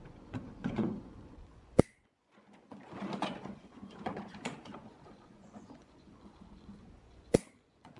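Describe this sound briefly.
A screwdriver working screws out of a fan's plastic housing, with the plastic parts being handled: irregular clicks, knocks and rattles.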